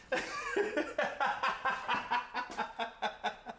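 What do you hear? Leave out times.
People laughing hard in repeated fits.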